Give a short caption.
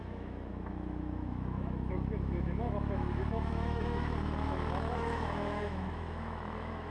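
125 cc two-stroke shifter kart engines running, with a steady low drone throughout.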